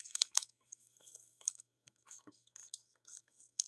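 Irregular light clicks and crackles, the sharpest about half a second in.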